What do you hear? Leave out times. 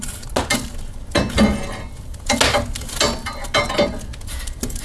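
Metal fireplace tongs knocking, clinking and scraping against burning Douglas fir logs and the iron grate as the logs are rearranged, amid the fire's crackling and popping: irregular sharp clicks and knocks, a few of them loud.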